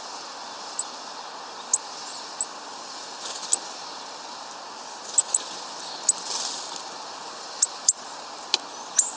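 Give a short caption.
Hawfinches calling.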